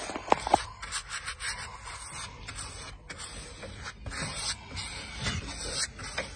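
Soft, repeated swishing strokes of a wide paintbrush's bristles brushing varnish onto wood, irregular in pace, with two light clicks about half a second in.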